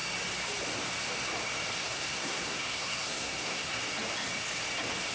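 Yeaman vertical cartoning line for box wine running: a steady hiss with a faint high whine and a low hum.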